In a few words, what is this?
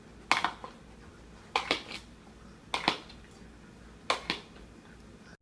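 taps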